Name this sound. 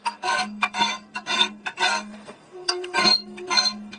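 hand file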